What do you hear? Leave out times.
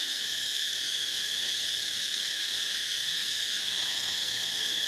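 A steady, high-pitched chorus of many insects droning without a break.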